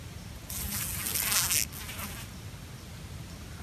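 Cicada killer wasps buzzing briefly, a rough, hissy buzz lasting about a second that starts just under a second in and trails off soon after.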